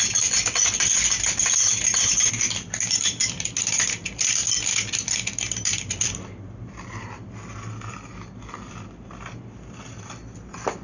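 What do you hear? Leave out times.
Foley props handled close to a microphone: a light bulb and small metal pieces rattled and clinked.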